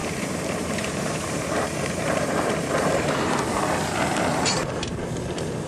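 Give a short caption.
Brazing torch flame running steadily on a copper joint as it is heated, with a few light clicks.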